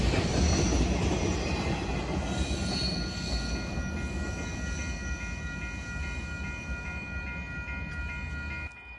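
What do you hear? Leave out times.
Freight cars rolling past close by, wheels clacking and squealing.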